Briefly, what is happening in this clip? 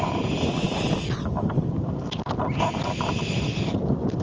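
An eagle calling from the nest.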